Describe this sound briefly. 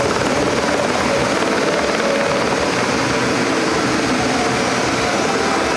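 Aircraft engine noise: a loud, steady drone that does not let up.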